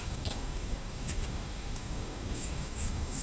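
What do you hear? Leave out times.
Hair scissors snipping into the ends of a twisted lock of hair.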